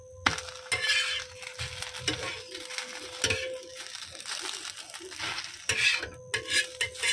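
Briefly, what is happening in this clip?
Thin rice-batter crepe sizzling in oil on a hot iron tawa, with a metal spatula scraping and clicking against the pan as it is worked loose and lifted.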